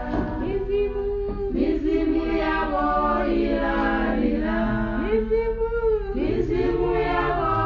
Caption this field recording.
… this recording is due to a special request by myself towards the end of our workshop on documentation skills… I told the story of listening to and recording the Batonga Anthem during an award ceremony at Damba Primary School in 2012… and I asked the women if they can sing it… "the river belongs to the Tonga people... our ancestors are crying...", you may listen to the Batonga Anthem sung by the school children of Damba: